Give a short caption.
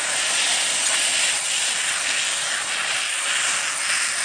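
McHale round baler-wrapper working behind a New Holland tractor: a loud, steady hissing machine noise that runs on without a break.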